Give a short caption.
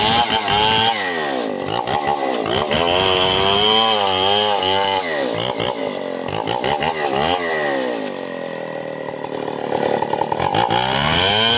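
Stihl two-stroke chainsaw ripping along the length of a log at full throttle, its engine pitch sagging and rising again and again as it cuts.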